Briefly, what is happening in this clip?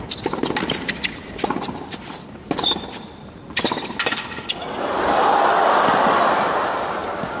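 Tennis rally on a hard court: sharp racket strikes and ball bounces.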